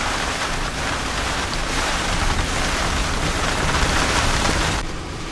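Steady hiss of a storm's wind and rain, with a low rumble of wind buffeting the microphone. It stops suddenly about four and a half seconds in, leaving a quieter low hum.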